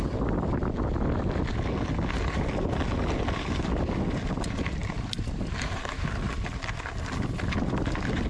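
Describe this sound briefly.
Wind buffeting the microphone while riding: a steady, loud low rumble with scattered small ticks and rattles.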